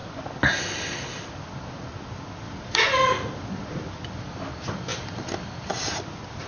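A cat meows once, a short pitched call about halfway through. A brief rush of noise comes about half a second in, with scattered light clicks at the start and near the end.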